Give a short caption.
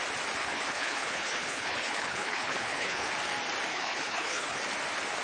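Large concert audience applauding in a standing ovation.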